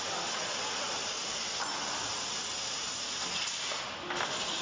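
Two-axis CNC corner-cleaning machine working the weld seams of a white PVC window frame: a steady hiss from its cleaning tools and air. The hiss dips briefly about four seconds in.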